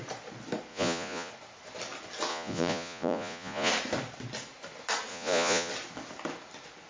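A cardboard LEGO set box being handled and opened by hand: irregular scrapes, taps and knocks of fingers and cardboard as the box is turned over and its end flap is worked open.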